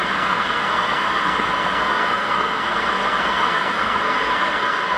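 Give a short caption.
Steady rush of airflow over a camera mounted on a Zugvogel 3a glider in gliding flight, an even hiss with a constant whistle-like tone running through it.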